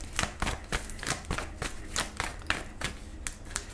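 A tarot deck being shuffled by hand: a quick, irregular run of card clicks and slaps, about four or five a second.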